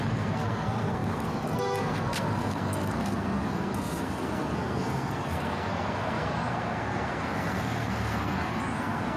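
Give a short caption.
Road traffic passing steadily, cars going by.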